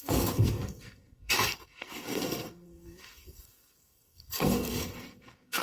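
A shovel scraping into a pile of sand and gravel and flinging the load, twice: each time a long gritty scrape followed by a short sharp swish.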